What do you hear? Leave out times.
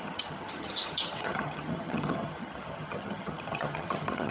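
Rustling and small clicks of insulated electrical wires being handled and pushed into push-in (stab-in) wire connectors, with one sharper click late on.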